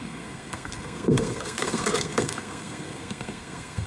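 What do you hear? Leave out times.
A sharp click.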